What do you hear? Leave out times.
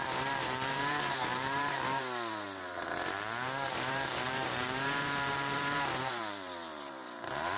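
Two-stroke chainsaw ripping a Merbau log lengthwise, running at full throttle under load.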